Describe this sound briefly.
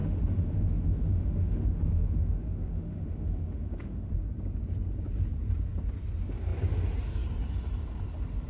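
Car engine and road noise heard from inside the cabin while driving, a steady low rumble whose engine pitch shifts now and then.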